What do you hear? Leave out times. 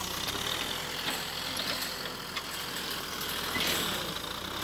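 Kubota M6040SU tractor's diesel engine running under load as its front blade pushes soil along an earth bank.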